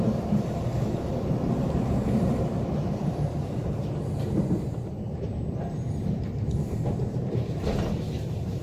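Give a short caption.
Rhaetian Railway narrow-gauge train running, heard from inside the carriage.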